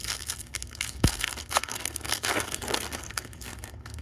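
The wrapper of a Panini NBA Hoops trading-card pack being torn open and crinkled in the hands: a dense run of crackles, with one sharp knock about a second in, settling down near the end.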